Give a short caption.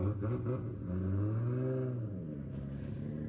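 Turbocharged 1.5JZ inline-six in a Nissan S13 240SX drift car, revved again and again.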